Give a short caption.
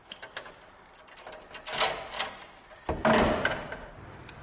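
Hands working electrical cable into a metal breaker panel: bursts of rustling and scraping as the wire is pulled through, with scattered clicks and sharper knocks, separated by quieter gaps.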